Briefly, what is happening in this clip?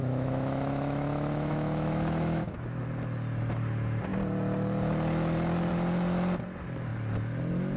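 Car engine and exhaust heard from inside the cabin, accelerating hard through the gears. The engine note climbs steadily in each gear and drops back at every gear change, about a dozen times.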